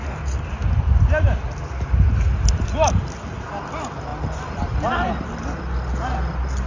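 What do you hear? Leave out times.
A football being kicked several times, each a sharp knock, amid players' shouts and calls during a small-sided football match.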